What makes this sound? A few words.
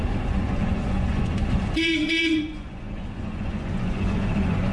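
boat horn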